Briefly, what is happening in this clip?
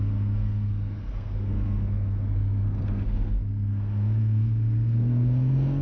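A Porsche Boxster 981's 2.7-litre six-cylinder engine, heard from the open cockpit with the roof down, pulls at steady low revs.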